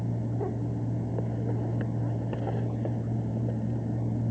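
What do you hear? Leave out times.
A steady low hum runs throughout, with a few faint soft ticks and rustles over it.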